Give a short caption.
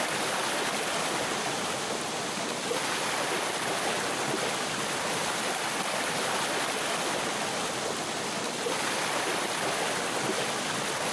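Waves lapping.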